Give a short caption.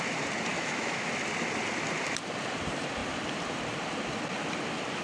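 Steady rushing outdoor background noise, like running water, whose tone shifts abruptly a couple of times.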